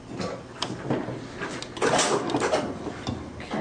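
Handling noise from an X-ray cassette in its upright holder: a run of light clicks and knocks, with a louder clatter a little after two seconds in.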